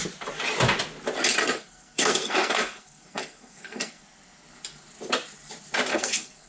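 Tools and metal objects clattering and knocking on a workbench as they are rummaged through, in irregular groups of short knocks with gaps in between.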